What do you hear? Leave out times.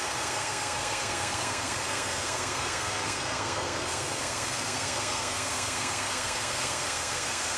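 Sawmill headrig machinery running: a band saw and a Hurdle log carriage handling a log, with a loud, even rumble and hiss.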